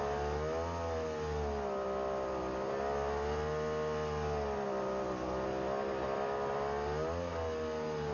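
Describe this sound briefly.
Mini jet boat's engine running hard, its pitch dipping and climbing back several times as the throttle is eased and reopened.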